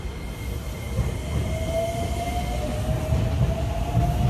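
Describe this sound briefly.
Nagoya Municipal Subway N3000-series train pulling out of a station: its Toyo Denki IGBT VVVF inverter gives a whine that rises in pitch as the train accelerates, over a growing rumble of wheels on rail.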